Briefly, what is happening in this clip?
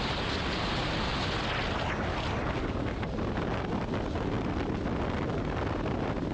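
Wind buffeting the microphone of a motor trike travelling at speed on an open road, with the trike's engine running steadily underneath.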